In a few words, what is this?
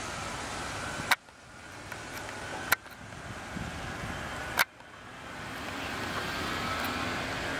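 jet aircraft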